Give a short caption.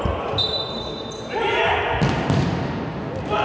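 Futsal players shouting to each other in a large echoing sports hall, with the ball being kicked and bouncing on the hard court floor.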